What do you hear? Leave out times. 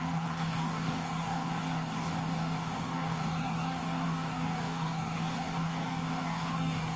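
John Deere T560 combine harvester running steadily under load while cutting winter barley: a constant engine and threshing drone with a steady whine over it.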